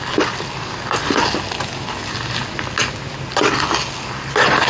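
Metal spoon stirring rice in a stainless steel canteen cup: a few scattered clinks against the cup wall and a longer scrape near the end, as rice that has started to catch on the bottom is worked loose.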